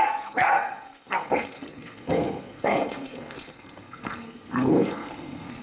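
A puppy barking repeatedly at a pill bottle: two loud barks at the start, then a string of quieter barks that trail off about four and a half seconds in.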